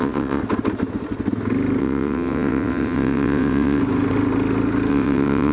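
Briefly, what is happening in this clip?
Suzuki DR-Z400S single-cylinder four-stroke engine running as the dual-sport motorcycle is ridden along.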